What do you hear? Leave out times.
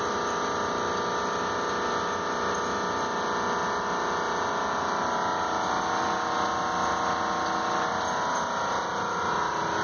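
Large commercial split-system air-conditioning equipment running: a loud, steady machine drone from its fans and motors, with several humming tones held throughout.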